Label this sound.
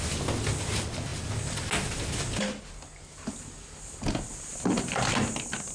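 door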